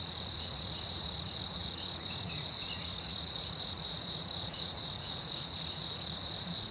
水上巷桃米里, Puli Township - In the grass
Early morning, Bird sounds, Insect sounds, In the grass, River Sound
Zoom H2n MS+XY